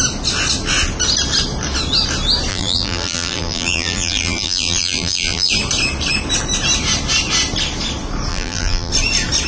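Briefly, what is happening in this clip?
A small flock of common mynas chattering and squawking, with dense runs of rapid chirps broken by short lulls.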